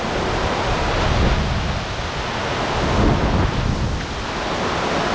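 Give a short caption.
Water rushing and splashing around an inflatable cloverleaf raft as it slides through an enclosed tube waterslide and a funnel.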